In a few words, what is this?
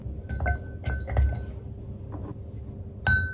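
nuts in glass bowl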